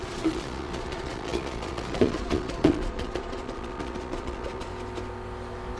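Light scattered knocks and cloth rubbing as a shop towel wipes out the cylinder bores of a bare engine block, over a steady workshop hum.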